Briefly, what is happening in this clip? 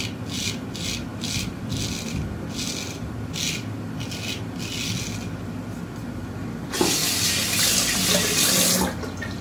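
Vintage 5/8 straight razor scraping through stubble on the third pass: short, quick strokes, heard as rapid runs of faint rasps.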